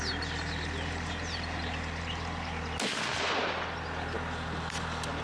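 .470 Nitro Express double rifle fired once, a single sharp shot about three seconds in followed by about half a second of rolling echo. A few light clicks near the end.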